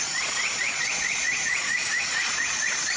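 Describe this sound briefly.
Nature ambience.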